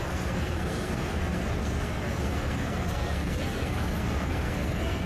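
Steady low rumble and hum of a commercial kitchen's exhaust hood fans and running equipment.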